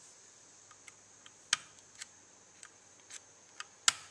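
A pick clicking and tapping against the 4R70W's aluminium valve body as the 2-3 shift valve is pushed out of its bore: a few scattered sharp clicks, the loudest cluster near the end.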